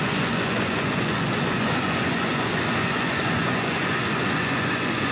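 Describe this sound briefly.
Empty hopper cars of a Union Pacific freight train rolling past on the rails: a loud, steady rush and rumble of steel wheels on track.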